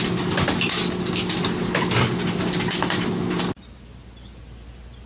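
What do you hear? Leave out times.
A chihuahua scrambling over a clear barrier on a tile floor, its claws clicking and scratching in quick irregular bursts over a steady low hum.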